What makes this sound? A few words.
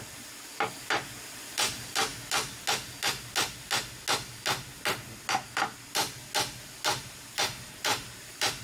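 machete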